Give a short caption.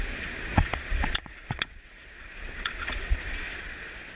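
Rushing whitewater rapids, a steady hiss of fast current heard from a kayak.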